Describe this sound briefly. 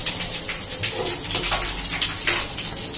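Hot oil sizzling and crackling around marinated chicken pieces deep-frying in a steel kadai, while a perforated steel skimmer lifts the fried pieces out of the oil.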